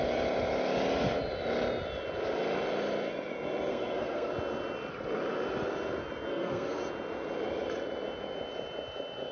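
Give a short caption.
Scale RC wheel loader running as it drives and lifts a bucket of sand.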